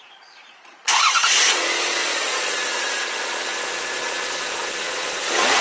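Toyota 1MZ-FE 3.0-litre V6 cranking and catching about a second in, then settling into a steady idle. Near the end it is revved, the pitch rising.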